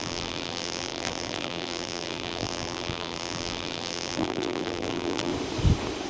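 Steady rushing of a forest stream, with a high pulsing call repeating about twice a second that stops about two-thirds in. A low hum and a single low thud follow near the end.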